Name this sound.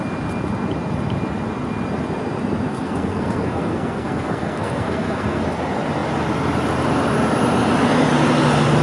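traffic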